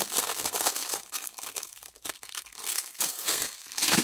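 Clear plastic wrapping crinkling as it is peeled off a rolled fabric desk mat, crackling on and off and busiest in the first second.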